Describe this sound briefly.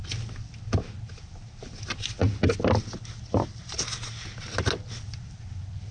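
Screwdriver prying the retaining clip off a Mercedes 190E accelerator pedal and working the pedal free: a run of irregular plastic and metal clicks and knocks.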